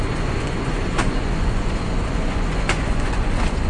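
Steady low rumble of a moving vehicle heard from inside its cabin, with two short clicks, one a little over a second in and one about three seconds in.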